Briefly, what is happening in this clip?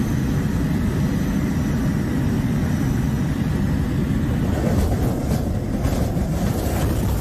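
Rumbling rush of air past the cockpit and microphone of a single-propeller light aircraft gliding with its engine failed, with no engine note.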